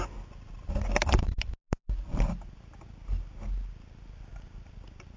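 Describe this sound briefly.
Underwater camera recording.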